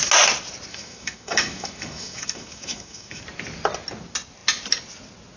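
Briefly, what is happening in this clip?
Hand wrench clinking and knocking against a nut and metal fittings on an outboard motor's powerhead.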